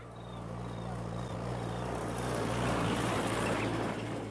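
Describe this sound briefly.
A motor vehicle passing by.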